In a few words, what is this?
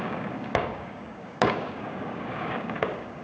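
fireworks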